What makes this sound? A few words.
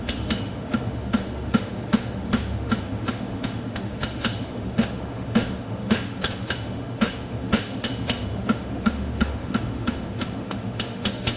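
hammer on anvil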